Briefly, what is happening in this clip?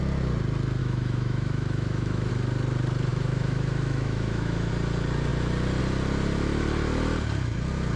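Bajaj Dominar 400's single-cylinder engine running under load on a steep climb at low speed. Its note falls and rises again several times.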